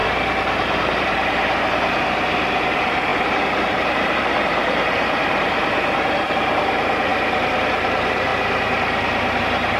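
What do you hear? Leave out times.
John Deere farm tractor engine running steadily.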